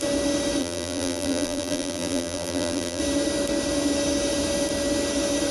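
TIG welding arc from a YesWelder Firstess MP200 in lift-TIG mode burning steadily while a bead is laid: an even hiss with a steady hum, and a few faint ticks.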